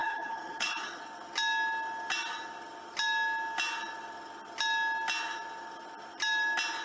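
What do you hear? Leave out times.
Italian level-crossing warning bell struck over and over, each stroke ringing on into the next: the crossing is closing for an approaching train.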